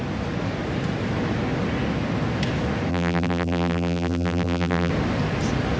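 Steady, fairly loud hiss with no speech, with one faint click about two and a half seconds in.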